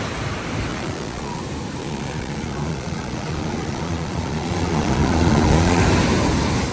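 Ocean surf washing onto a beach, a steady rush of noise that swells to its loudest about five and a half seconds in and then eases, with wind buffeting the microphone.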